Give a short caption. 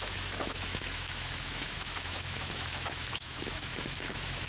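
Rain falling on a wet, leaf-strewn asphalt road: a steady hiss with many separate drops ticking close by, a few of them louder than the rest.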